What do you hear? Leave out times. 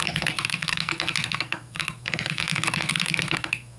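Fast typing on a Cyberboard R3 mechanical keyboard with Krytox-lubed Holy Panda tactile switches and PBT keycaps: rapid, dense keystrokes.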